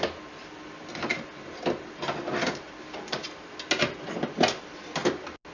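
Sheet-metal optical drive cage being slid forward and tilted up out of a slimline PC's steel case: a dozen or so short metallic scrapes, clicks and clunks.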